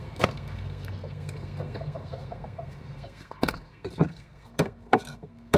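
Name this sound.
rooster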